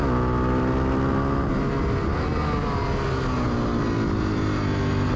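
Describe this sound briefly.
Honda XR250 Tornado's air-cooled 250 cc single-cylinder four-stroke engine under hard riding on track. The engine note climbs repeatedly and drops back again and again as the bike accelerates out of corners and shifts or rolls off, over steady wind rush.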